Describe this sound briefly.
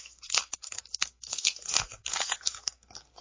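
Foil booster-pack wrapper of a trading card pack being torn open and crinkled by hand.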